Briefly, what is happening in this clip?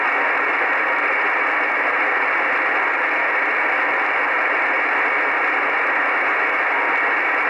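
Steady shortwave static hissing from an Icom IC-R8500 receiver in upper-sideband mode, with no signal on the frequency between voice transmissions. The hiss is narrow and thin, like a telephone line, with no deep or high tones.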